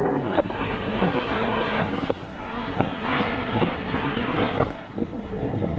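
Strong wind buffeting the microphone, in gusts, over the wash of waves at sea.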